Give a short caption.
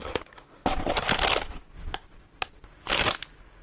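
Clear plastic packaging bags crinkling and rustling as toy parts are unpacked.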